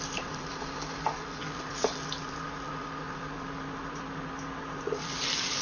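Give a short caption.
Eggs and tomato masala sizzling in a nonstick frying pan as a wooden spatula stirs and scrambles them, with scattered clicks of the spatula against the pan.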